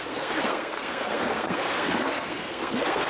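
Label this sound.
lake waves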